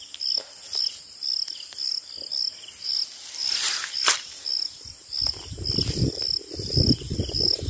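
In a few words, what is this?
insect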